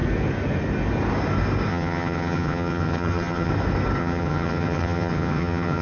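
Steady low rumble of a big railway station's train shed, with a thin steady whine coming in about a second in and a few faint clicks.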